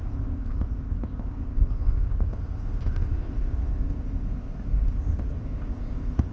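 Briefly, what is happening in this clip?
Car moving slowly, heard from inside the cab: a steady low engine and road rumble with an engine hum that rises and falls a little in pitch, and scattered light clicks and ticks.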